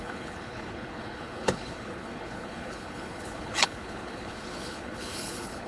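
Steady background noise inside a car cabin, with two short clicks about two seconds apart.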